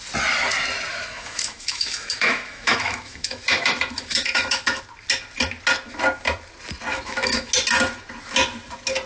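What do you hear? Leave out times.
Irregular clicks, taps and knocks of plastic fill-valve parts and tools against the inside of a porcelain Toto toilet tank as a hand works the fill valve loose, in quick clusters with short pauses.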